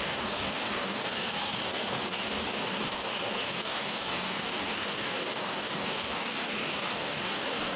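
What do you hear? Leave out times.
Mountain stream rushing over rocks in a small cascade.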